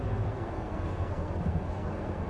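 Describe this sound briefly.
City transit bus running as it drives along, a steady low rumble with a faint whine slowly falling in pitch.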